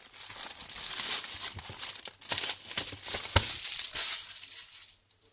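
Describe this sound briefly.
Cellophane shrink wrap being cut and torn off a trading-card box, crinkling and tearing.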